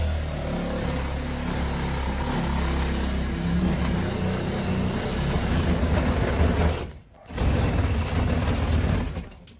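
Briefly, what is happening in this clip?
Handheld power drill running steadily against a front door, drilling into it to force entry.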